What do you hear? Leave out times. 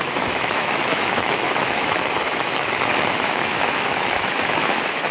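Heavy rain falling steadily on a paved lane and on standing floodwater, an even, unbroken hiss of drops striking the wet ground and water.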